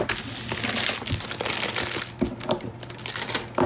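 Crinkling and rustling of a 12x12 scrapbook paper pad being handled and laid flat on a wooden table, dense for the first two seconds, then lighter handling with a sharp tap near the end.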